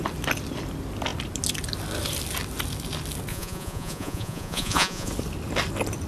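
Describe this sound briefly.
Close-miked chewing and biting of meat-filled murtabak, with many small crunches of its crisp pan-fried crust and wet mouth clicks.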